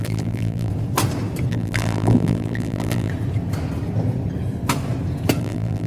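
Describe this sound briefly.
Badminton rackets striking the shuttlecock during a doubles rally: several sharp cracks at uneven intervals.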